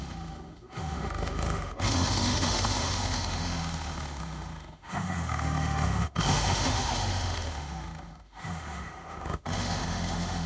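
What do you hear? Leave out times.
Tiger roaring.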